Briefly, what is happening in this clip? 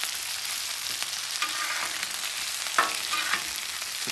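Hash-brown-crusted walleye fillets sizzling steadily in butter and avocado oil on a hot flat-top griddle as they are flipped.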